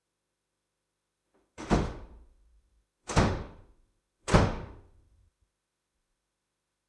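Three heavy bangs on a door, a little over a second apart, starting about two seconds in, each one ringing out briefly.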